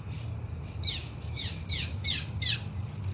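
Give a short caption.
Forest ambience: small birds chirping in short, quick calls that come in bursts, over a steady low rumble.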